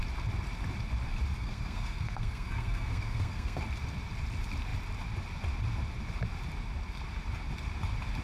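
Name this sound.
water splashing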